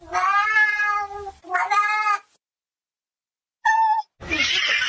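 Cat meowing: two drawn-out meows in quick succession, then after a pause one short, higher-pitched meow. A stretch of loud noise follows near the end.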